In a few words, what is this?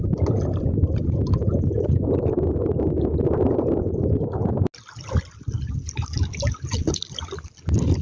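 water sloshing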